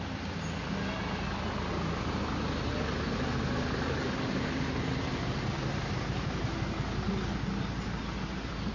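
Steady engine noise of a motor vehicle or road traffic, a low hum that swells slightly a few seconds in. A short high-pitched call comes near the end.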